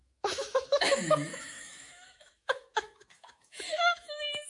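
A bump just after the start, then a person's voice exclaiming and laughing, with short repeated laughs near the end.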